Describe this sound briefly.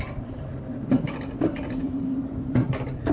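Alpine coaster sled running up its steel-rail lift section.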